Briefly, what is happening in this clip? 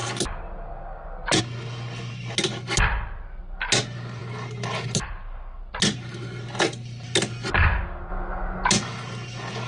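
Fingerboard tricks on a wooden desk: sharp, irregular clacks as the board's tail is popped and the deck and trucks land on the wood, with the rolling of its small wheels across the desk in between.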